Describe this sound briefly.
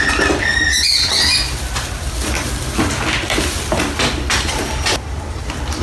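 Mice squeaking, faint.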